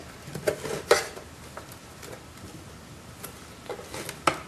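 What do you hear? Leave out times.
Pliers clicking and scraping on the thin steel tabs of a Bosch Motronic engine computer's cover as the tabs are bent straight: scattered sharp metal clicks at uneven intervals.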